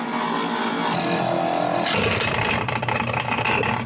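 A 10 by 18 inch mini wood lathe running while a parting tool cuts into a spinning resin blank. About two seconds in, the steady hum turns rough and clattering.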